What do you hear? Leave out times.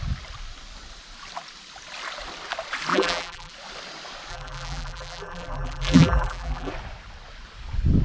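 Wind buffeting the microphone in several low gusts, over the soft wash of small waves at a sandy shoreline.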